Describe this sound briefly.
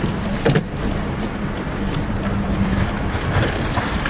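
Mercedes-Benz CLK driving, heard from inside the cabin: a steady engine hum and road rumble.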